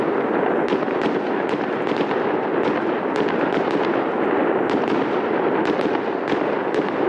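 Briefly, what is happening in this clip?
Fireworks display going off.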